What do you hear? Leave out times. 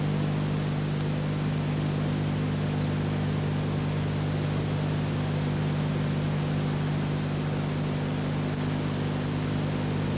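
Steady hiss with a low electrical hum underneath and nothing else: the background noise of a silent old film's video transfer.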